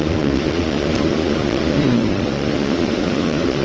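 Steady rushing of a river running high and fast after rising water.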